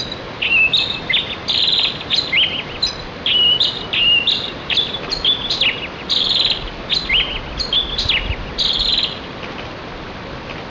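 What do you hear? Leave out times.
A bird of prey calling.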